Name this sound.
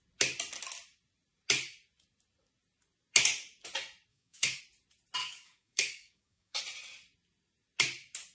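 clicks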